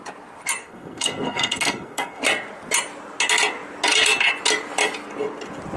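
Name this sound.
wrench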